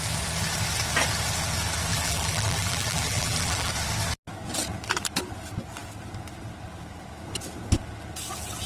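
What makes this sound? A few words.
frying pan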